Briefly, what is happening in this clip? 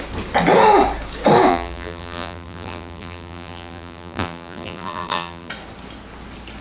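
Spoons and chopsticks clinking against dishes during a meal.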